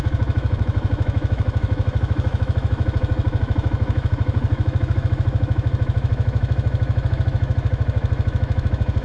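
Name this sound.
motorcycle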